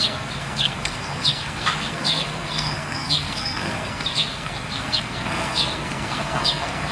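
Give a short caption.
City street traffic.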